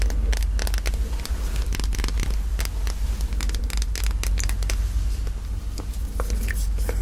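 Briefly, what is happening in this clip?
Fingernails tapping and scratching over the surface of a small round cosmetic item held close to the microphone: a quick, irregular run of small clicks and scratches.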